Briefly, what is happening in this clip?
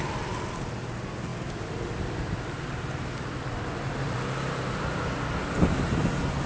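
Street traffic passing: scooters and cars driving by, their engines swelling and fading as each one passes.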